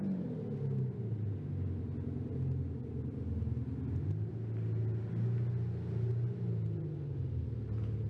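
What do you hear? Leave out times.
BMW 530d F10 diesel heard through an aftermarket Maxhaust active sound system with two sound actuators, giving a deep V8-like exhaust note in place of the diesel's own sound.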